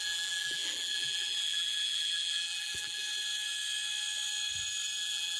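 YoLink motorized water shutoff valve controller running its heavily geared-down electric motor to slowly turn a ball valve's lever handle: a steady high motor whine, slightly louder in the first half.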